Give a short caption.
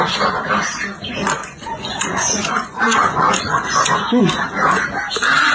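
Domestic ducks quacking on and off, with crisp chewing clicks close to the microphone.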